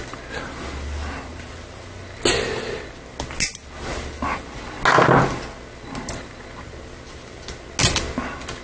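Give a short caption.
Hand disassembly of a plastic hot air soldering handpiece: scattered clicks, knocks and rustles of its plastic housing parts and a pair of pliers being handled.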